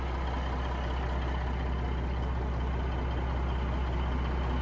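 Cab-over semi truck's diesel engine idling steadily, a deep, even drone.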